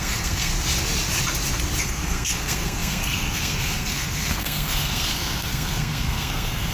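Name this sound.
ambient noise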